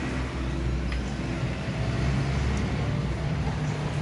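An engine running steadily with an even, low drone.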